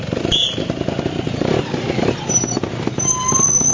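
GasGas two-stroke trial motorcycle engine running at low revs with uneven popping, the level rising and falling with the throttle.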